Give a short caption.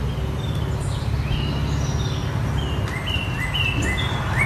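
Outdoor background.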